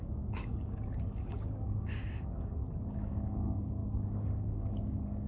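A steady low motor hum, with a short hiss a little over one and a half seconds in.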